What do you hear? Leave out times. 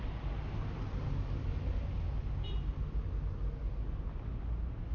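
Street traffic on a rainy day.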